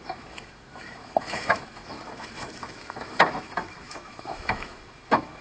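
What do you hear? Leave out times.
Light, irregular clicks and taps of plastic parts being handled and fitted on a hand-push seed planter's clear seed-disc housing as a part is worked into its notches.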